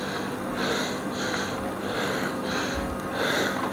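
A cyclist huffing, with quick heavy breaths about twice a second, out of breath from pedalling hard up a steep hill. Beneath it the e-bike's rear hub motor gives a faint steady whine.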